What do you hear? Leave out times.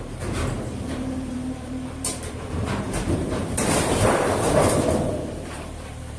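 Yanmar SV18 mini excavator's three-cylinder diesel running under hydraulic load while its bucket pushes and drags a large sheet-metal box, with clanking and metal scraping.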